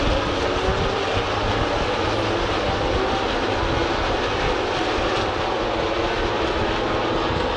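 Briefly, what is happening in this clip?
MotoGP racing motorcycles running round the circuit, several engines heard at once, their pitches slowly rising and falling as they accelerate, shift and pass, over a steady noise.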